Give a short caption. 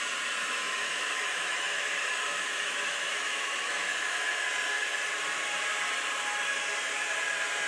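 Toilet flush with an echo effect applied, the rushing water smeared into one steady rush. It starts suddenly and holds at an even level.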